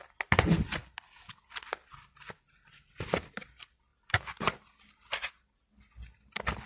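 Paper catalogue pages rustling and crinkling as they are handled and turned, in irregular short bursts.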